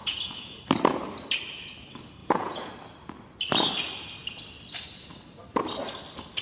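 Tennis rally on a hard court: the ball cracks off the rackets and thuds on the court about once a second, in a large, nearly empty arena that echoes. Short high squeaks of shoes on the court come between the shots.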